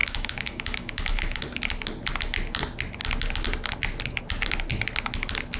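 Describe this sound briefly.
Continuous typing on a CIY GAS67 gasket-mounted keyboard with lubed KTT Kang White linear switches, a polycarbonate plate with silicone foam dampening, and GMK cherry-profile ABS keycaps. The keystrokes come as a dense, steady run of clacks with a few brief pauses.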